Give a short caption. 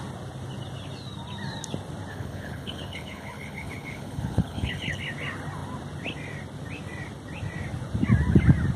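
Several birds calling and chirping: a busy mix of short repeated chirps and quick gliding notes, some harsher calls among them.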